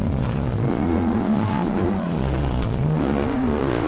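Off-road tube-frame buggy's engine revving hard, the pitch rising and falling several times as the driver works the throttle while climbing a steep dirt hill.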